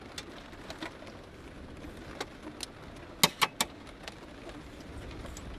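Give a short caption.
Coffee-making handling sounds in a small space: a few sharp clicks and knocks, and stretches of crinkling as a coffee bag is handled and opened, over a steady low background noise.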